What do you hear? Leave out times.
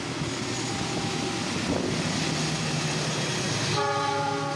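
A freight train of loaded flatcars rolling past, its wheels clattering and rumbling on the rails.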